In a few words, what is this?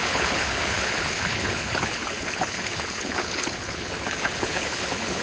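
frying oil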